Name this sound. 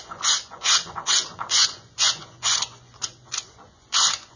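ratchet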